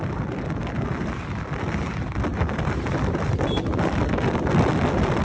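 Wind buffeting the microphone of a motorcycle on the move, with engine and road noise underneath, growing a little louder after a couple of seconds.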